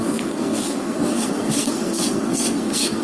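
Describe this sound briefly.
Flashlight tail cap being unscrewed by hand.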